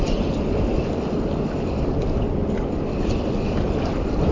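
Steady wind buffeting the microphone, with water lapping against a small outrigger fishing boat.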